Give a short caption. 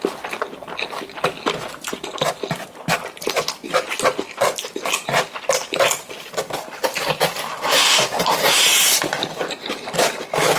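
Close-miked eating.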